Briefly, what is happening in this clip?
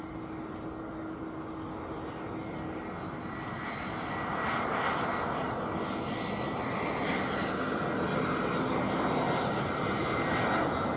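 Airbus A320 jet engines on landing approach.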